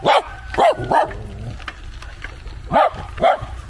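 A small dog barking at a passing bicycle: three short barks in quick succession, then two more about two seconds later.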